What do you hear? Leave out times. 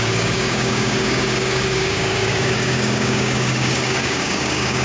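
Cable caterpillar haul-off machine running: a steady machine hum made of several held low tones that swell and fade slightly in level.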